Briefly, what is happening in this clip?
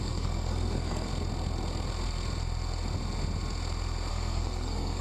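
Onboard sound of an Align T-Rex 600E Pro electric RC helicopter in flight: the brushless motor and gears whine steadily over the drone of the rotors, with wind rushing over the microphone.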